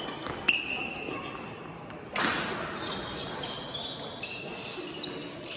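Badminton rally in a gym: sharp racket strikes on the shuttlecock, the loudest a little under two and a half seconds in, with short high squeaks of court shoes on the floor in between.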